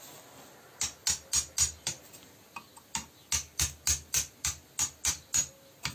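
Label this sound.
tapping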